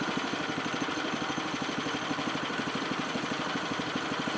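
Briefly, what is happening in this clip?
Portable bandsaw mill running steadily, its band blade sawing through a log.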